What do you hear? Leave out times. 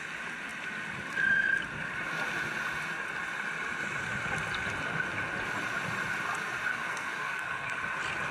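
Underwater sound through a camera housing: a steady high whine of boat engines carried through the water, over an even hiss.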